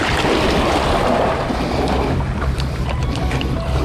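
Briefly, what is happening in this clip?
Steady wind rumble on the microphone.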